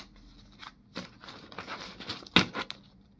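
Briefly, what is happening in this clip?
A wad of British pound banknotes being counted by hand.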